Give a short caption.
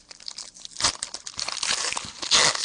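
Packaging crinkling and tearing in irregular bursts as a sealed box of trading cards is unwrapped and opened.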